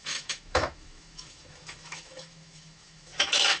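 Light clicks and knocks as a camera lens is handled and fitted onto a cinema camera body's lens mount, with one sharper knock about a second in. A short, louder hiss comes near the end.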